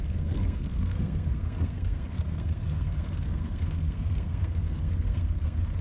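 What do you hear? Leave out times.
Heavy rain hitting a car's roof and windshield, heard from inside the cabin as a dense patter of drops over the steady low rumble of the car driving on a wet road.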